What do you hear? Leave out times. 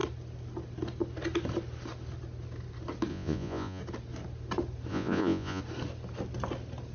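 Scissors snipping through a doll box's plastic and cardboard packaging, with irregular clicks and crinkles as the packaging is handled.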